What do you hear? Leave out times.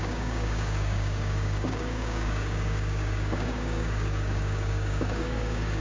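REED A30HP Rockmaster concrete line pump running steadily under load while pumping pea-gravel concrete.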